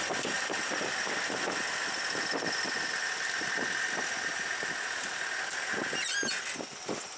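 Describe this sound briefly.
Safari vehicle driving over a rough dirt track, its body and open-roof frame rattling and knocking with the bumps.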